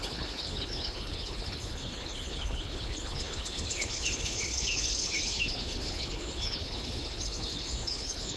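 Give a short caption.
A chorus of birds chirping and trilling, many calls overlapping.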